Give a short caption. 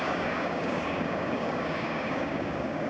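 Propeller airplane engines running, a steady drone.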